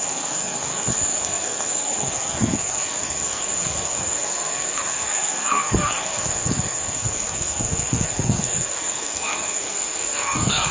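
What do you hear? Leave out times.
Steady high-pitched insect drone, continuous throughout.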